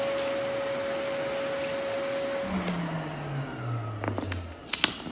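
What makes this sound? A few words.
vacuum cleaner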